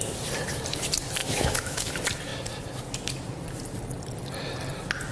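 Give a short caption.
Water running from a wall tap and splashing over hands and into a basin as the hands are washed and rubbed, with scattered drips and spatters.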